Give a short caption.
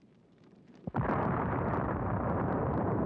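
A small fire on top of an electric drip coffee maker crackles faintly and grows louder.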